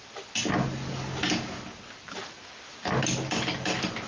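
Metallic clicks and clunks as the stopped lathe's four-jaw chuck is gripped and turned by hand, in two short bouts, one about half a second in and one about three seconds in.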